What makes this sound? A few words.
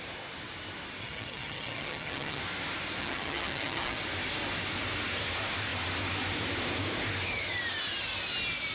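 jet aircraft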